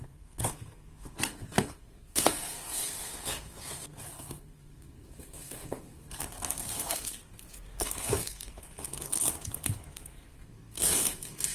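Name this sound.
plastic bag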